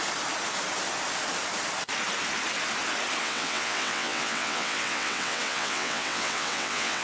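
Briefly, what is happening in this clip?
A waterfall about 20 m high pouring over limestone and rock: a loud, steady rush of falling water that does not change.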